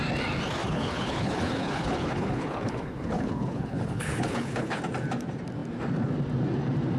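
Mack wild mouse roller coaster car running along its steel track: a steady rumble of wheels on the rails, with a few sharp clacks about halfway through.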